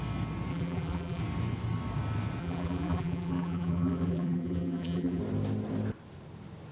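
Electric hair clipper buzzing as it cuts hair over a comb, switched off about five and a half seconds in.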